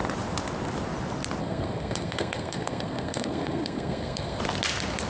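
Wood campfire crackling, with irregular sharp pops and one louder pop near the end.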